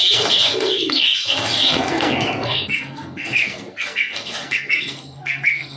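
Pigeons cooing low, with small birds chirping over them in short repeated calls.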